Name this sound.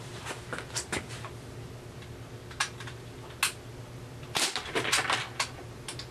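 airsoft pistol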